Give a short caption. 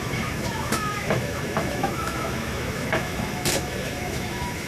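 Interlocking plastic building blocks clicking and clacking as they are picked from a pile and snapped together: a handful of sharp, scattered clicks over a quiet background.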